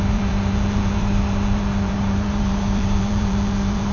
Utena, Lithuania, at electrical substation
Low buzz of electrical substation transformers
Utenos apskritis, Lietuva